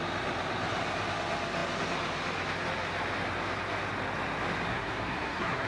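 Heavy fire engines driving slowly past, a Mercedes-Benz turntable-ladder truck with Magirus bodywork first and Scania fire engines behind. Their diesel engines run steadily.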